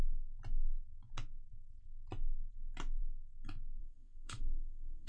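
Hard plastic toploader card holders clacking against each other as a stack of trading cards is flipped through one at a time: about eight sharp clicks, roughly one every three quarters of a second.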